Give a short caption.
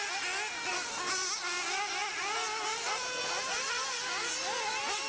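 Small engines of several radio-controlled off-road cars racing, with high buzzing tones that rise and fall quickly and overlap as they rev and back off.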